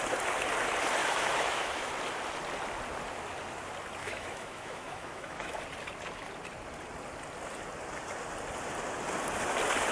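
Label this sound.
ocean waves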